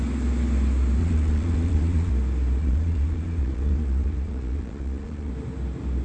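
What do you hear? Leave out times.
Diesel multiple-unit express train pulling away.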